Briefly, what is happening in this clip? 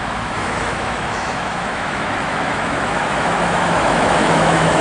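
DAF XF tractor unit with a curtainsider trailer driving past.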